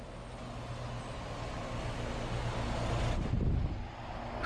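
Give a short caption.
Rheem Value heat pump outdoor units running in heat mode: a steady electrical hum from the compressor under the whoosh of the condenser fan.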